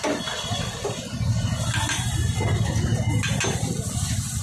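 Steel ladle stirring dosa batter and clinking against a steel pot, a few sharp clinks, over a steady low rumble that sets in about a second in.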